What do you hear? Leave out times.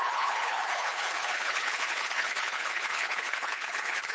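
Studio audience applauding.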